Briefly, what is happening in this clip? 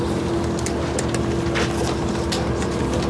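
A steady hum with scattered sharp clicks and knocks.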